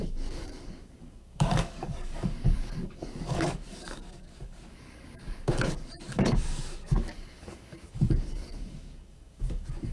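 Box cutter slicing through the tape seal along the seam of a cardboard box, with short scrapes, knocks and rustles of the cardboard being handled every second or two.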